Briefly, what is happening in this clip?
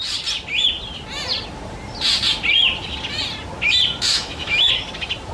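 Fork-tailed drongo calling over and over, mimicking the warning call of a spotted eagle-owl.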